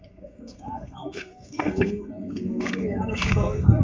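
Indistinct voices of people talking, rising from near quiet about a second in, with a few sharp knocks mixed in.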